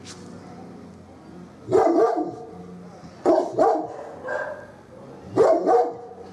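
German Shepherd dog barking: three loud double barks starting about one and a half seconds in, each pair about a second and a half apart, with a fainter single bark between the second and third pairs and another bark right at the end.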